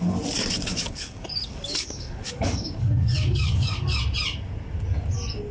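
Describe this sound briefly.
Young fantail pigeon squab squeaking.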